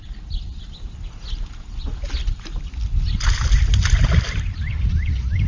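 A fishing cast: a hiss lasting about a second, about three and a half seconds in, as the line pays out. Then the reel is cranked, with a short repeated whir two or three times a second. Water laps against the boat's hull throughout.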